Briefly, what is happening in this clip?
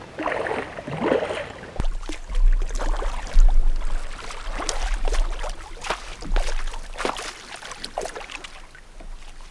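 A hooked smallmouth bass splashing at the surface as it is played in.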